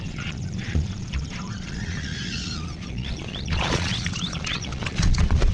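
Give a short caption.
A bass being caught from a bass boat.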